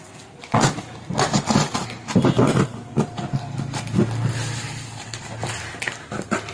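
Hands scratching and tearing at packing tape on a cardboard box and knocking the box about, in irregular scrapes, rips and knocks.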